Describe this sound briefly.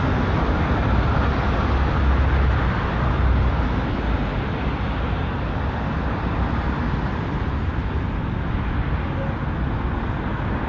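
Steady road traffic noise from cars passing on a busy road, with a low rumble.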